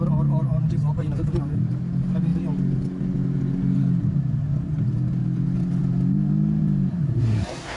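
Daihatsu Cuore's small three-cylinder engine running steadily at low revs while the car creeps along, heard from inside the cabin. The engine sound stops abruptly near the end.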